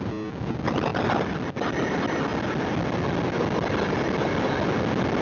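Raw audio from the Mr. Grassi touch module's runglers (shift-register chaos driven by square-wave oscillators, read out through 4-bit DACs), played by fingers on its touch plates. It gives a dense, harsh, chaotic noise with brief stepped patterns. It jumps louder about half a second in and drops out for an instant just before two seconds.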